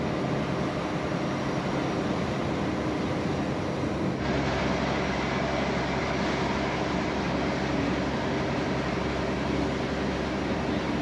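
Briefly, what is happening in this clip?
A river boat's engine running steadily under a rushing noise of water and wind.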